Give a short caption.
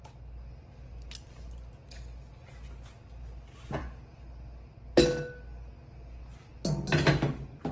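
Metal canning lids and screw bands clicking and scraping against glass Mason jars as they are set on and twisted fingertip tight: a string of light clinks.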